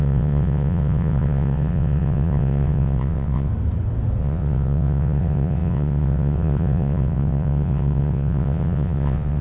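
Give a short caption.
Can-Am Maverick X3 UTV engine running while driving, its pitch rising and falling again and again as the throttle opens and closes, over a steady rumble from the dirt trail.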